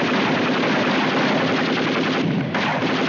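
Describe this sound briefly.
Film battle gunfire: many rifles and pistols firing, shots overlapping.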